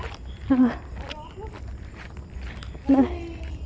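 Women talking in Tagalog as they walk, with a loud spoken word about a second in and again near the end, and soft footsteps on a concrete path between the words.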